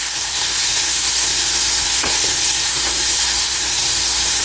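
Chopped onion, ginger and garlic sizzling in hot oil in a pan while being stirred with a spoon: a steady high hiss of frying.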